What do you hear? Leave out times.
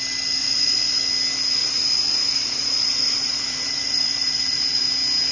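Align T-Rex 600 radio-controlled helicopter running on the ground with its main rotor spinning at a steady speed: a steady hum with a high whine over it, not rising or falling.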